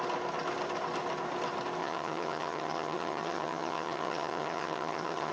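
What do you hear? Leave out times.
Vertical milling machine running steadily with its spindle turning, a constant motor whine with several held pitches that does not change.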